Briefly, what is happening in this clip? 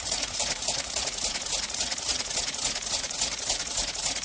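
Olivetti Multisumma 20 electromechanical adding machine working through a multiplication and printing the answer on its paper roll.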